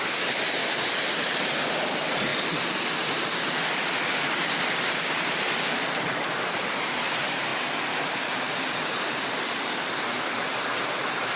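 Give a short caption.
Small waterfall and rocky stream rushing in a steady noise.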